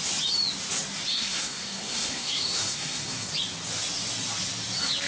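Birds chirping: short, high calls every half second to a second over a faint steady hum.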